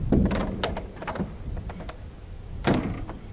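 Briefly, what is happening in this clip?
Hollow knocks and thumps from people climbing and shifting on a large plastic water tank and an aluminium ladder.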